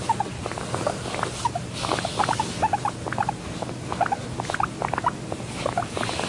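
Guinea pig making a string of short, soft squeaky chirps in quick, irregular succession, over soft rustling.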